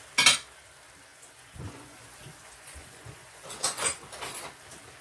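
A metal pan lid clanks once, sharply, about half a second in, over the faint steady sizzle of beef and sliced zucchini simmering in a pan. A few lighter metal clinks follow about three and a half seconds in.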